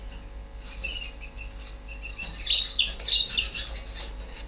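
Small bird chirping and twittering in quick high notes, fainter at first and busier and louder from about halfway through, over a steady low hum.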